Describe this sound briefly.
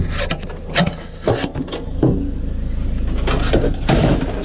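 Knocks and clatters of scrap being handled and loaded into a van, over the steady hum of its idling engine.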